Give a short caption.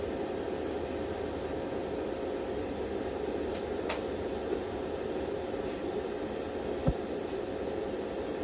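INVT variable frequency drive running, its cooling fan giving a steady whir with a faint steady hum.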